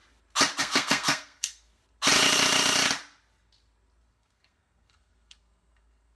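G&P Stubby airsoft electric gun (AEG) with a high-speed Matrix Sonic motor on an 11.1 V LiPo firing. It fires two quick semi-auto shots, a fast string of five more and a single shot, then a full-auto burst of about a second, starting about two seconds in.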